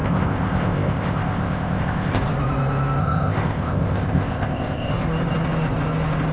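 Subaru Impreza R4 rally car's turbocharged flat-four engine pulling hard, heard from inside the stripped cabin, with a shift up into sixth gear about three and a half seconds in that drops the pitch before it climbs again.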